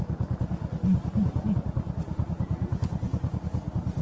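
A small engine running steadily at idle, a rapid, even low pulsing of about ten beats a second.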